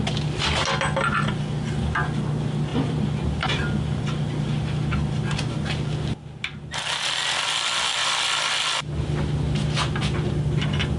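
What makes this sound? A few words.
angle grinder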